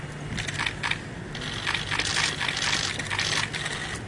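Several short flurries of rapid, high-pitched clicking and crinkling, after a few separate clicks, over a faint low hum.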